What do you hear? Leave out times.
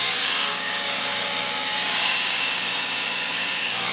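Table saw running and ripping a thin strip off a wooden board, with the blade cutting steadily through the wood.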